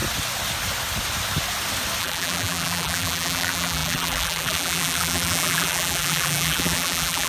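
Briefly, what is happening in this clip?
Rockery waterfall splashing steadily into a garden pond, a constant rushing hiss of falling water, with a steady low hum underneath.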